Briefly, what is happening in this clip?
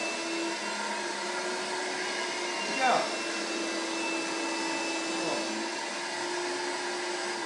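An electric motor running steadily with a constant hum.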